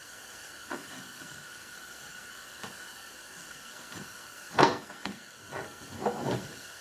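Scattered knocks and scrapes from parts being handled at the side of a Hobie Pro Angler kayak, over a steady hiss, with the loudest knock about four and a half seconds in.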